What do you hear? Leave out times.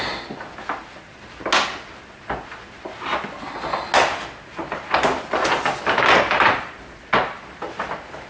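Stiff paper rustling and crackling in irregular bursts as the release backing is peeled off a self-adhesive wallpaper sheet and the paper is pressed up onto the ceiling.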